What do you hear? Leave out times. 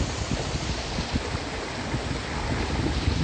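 Waterfall rushing as a steady hiss, with wind buffeting the microphone in uneven low rumbles.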